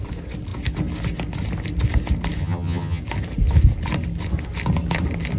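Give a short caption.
Screwdriver turning the screw in the wiring-box cover of a Taco 0015e circulator: a string of small irregular clicks and scrapes.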